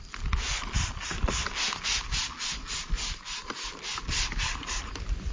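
Trigger spray bottle of Scent Killer Gold pumped rapidly, giving a quick run of short hissing sprays at about four a second. There is a sharp knock about a second in.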